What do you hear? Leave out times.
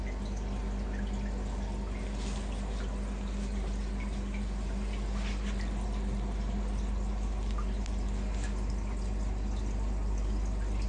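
Reef aquarium equipment running: a steady low pump hum with water trickling and dripping, scattered small drips throughout.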